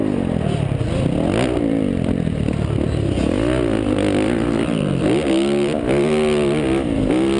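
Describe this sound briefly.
Yamaha YZ450F's single-cylinder four-stroke engine revving up and falling off again and again as the rider accelerates, shifts and rolls off around a motocross track, heard from an on-board camera.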